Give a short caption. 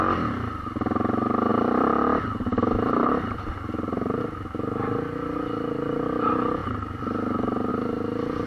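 Honda CRF250L dual-sport motorcycle's single-cylinder four-stroke engine, ridden slowly over rocky, muddy trail, revving up and easing off again and again.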